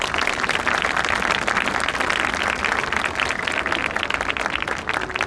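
A large stadium crowd applauding, a dense patter of many hands clapping that thins out near the end.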